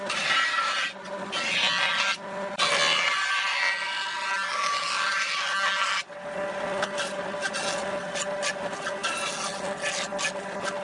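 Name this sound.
jointer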